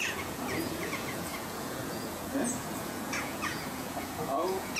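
Scattered short bird calls over a faint outdoor background, with a man's brief word near the end.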